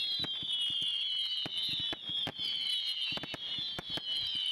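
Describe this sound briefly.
A 100-shot firework cake firing silver whistling comets in quick succession: overlapping whistles falling in pitch over a dense run of sharp shots and burst cracks.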